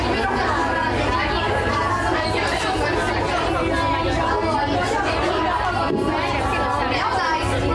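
Several people chattering at once in a crowded bar, overlapping voices at a steady loud level, with a continuous low rumble underneath.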